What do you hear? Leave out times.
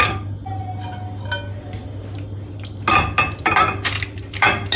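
A utensil clinking and scraping against glass dishes as marinated chicken is spooned from a glass bowl into a glass baking dish, in a quick string of sharp clinks.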